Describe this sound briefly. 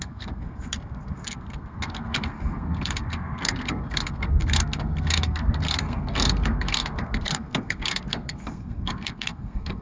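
Socket ratchet clicking in runs of quick clicks as a nut is tightened on the starter motor's solenoid terminal to fasten a battery cable.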